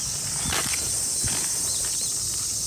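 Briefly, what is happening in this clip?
Steady high-pitched chorus of field insects, with scattered light clicks and rustles from handling a seed packet and a push seeder's hopper.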